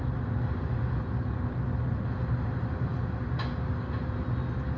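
Steady low drone of a small workboat's engine as the boat approaches, with a brief high chirp about three and a half seconds in.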